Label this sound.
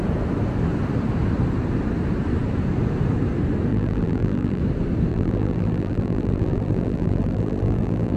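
ocean waves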